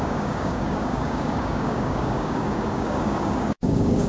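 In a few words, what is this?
traffic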